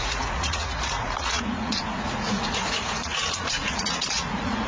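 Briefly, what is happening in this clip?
Scattered light metallic clicks, rattles and scrapes from hands working at the cab fittings and firebox door of a miniature live-steam locomotive, over a steady background hiss.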